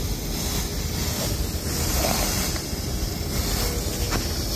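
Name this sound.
breathing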